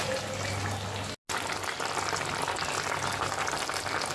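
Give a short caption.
Papad curry simmering in a kadai on a gas stove, a steady bubbling with many small pops.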